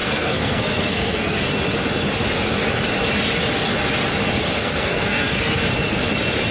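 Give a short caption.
Jet engines running on an aircraft carrier's flight deck: a steady high whine over a broad rush of engine and wind noise.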